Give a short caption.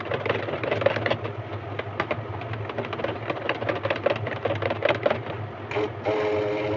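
Electric stick blender running steadily, its head churning through thick soap batter made from used cooking oil in a plastic basin.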